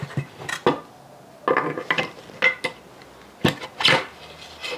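Metal parts knocking and clinking as a Makita trimmer's aluminium body is handled and fitted into the clamp of an aluminium router lift: a quick series of separate clicks and clanks, some ringing briefly.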